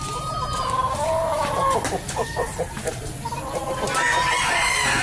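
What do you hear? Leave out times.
Brahma chickens clucking.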